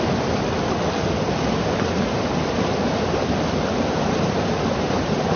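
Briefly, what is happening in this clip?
Rocky stream rushing in white water over and between boulders: a steady, full rush of water that does not change.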